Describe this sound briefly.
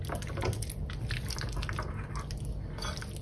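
Chopsticks stirring raw chicken pieces in a thick, wet egg marinade in a ceramic bowl: soft wet squishing with light, irregular clicks of the chopsticks against the bowl.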